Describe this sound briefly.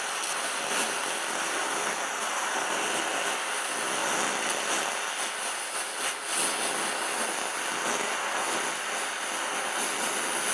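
TIG welding arc on aluminum, run DC electrode positive from a Miller Dynasty 200 DX, a steady hiss broken by a few sharp pops. It is a very hot arc on a balled tungsten.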